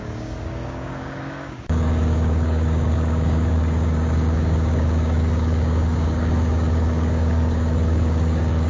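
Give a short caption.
Steady, loud drone of a small propeller aircraft's engine heard from inside the cabin.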